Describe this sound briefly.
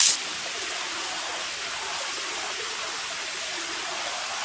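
Steady rushing of a creek.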